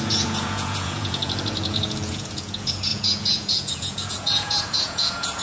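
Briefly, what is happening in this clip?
Swiftlets twittering: rapid high chirps in quick clusters.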